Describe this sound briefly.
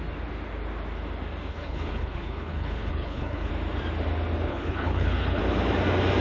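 A train approaching on the line, its rumble growing steadily louder.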